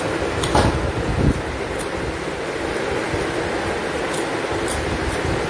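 A dog licking and lapping ice cream from a steel bowl, with faint short clicks throughout and two dull knocks about half a second in, half a second apart. A steady fan-like hum runs underneath.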